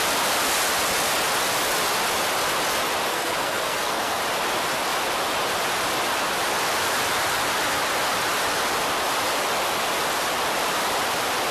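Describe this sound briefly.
Steady, loud rush of wind buffeting the microphone of a camera on a moving scooter, drowning out any engine sound.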